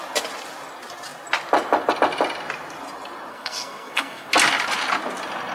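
Door sounds: a run of about five quick knocks roughly one and a half seconds in, a louder bang about halfway through, and a short squeak near the end.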